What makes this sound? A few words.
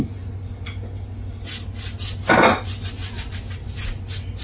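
kitchen utensils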